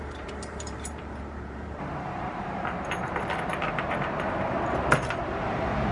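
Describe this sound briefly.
Small steel leghold trap and its chain being handled.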